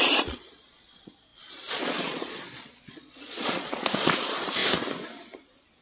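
A small dog wriggling on its back on a couch, its body and face rubbing against a fleece blanket and cushion: soft fabric rustling and snuffling breaths in three bursts, with short quiet gaps between.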